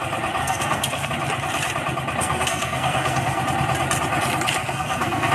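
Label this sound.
engine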